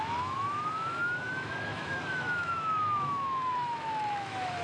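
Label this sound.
siren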